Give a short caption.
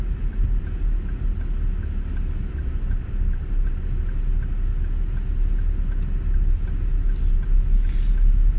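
A car driving at low speed, heard from inside the cabin: a steady low engine and road rumble.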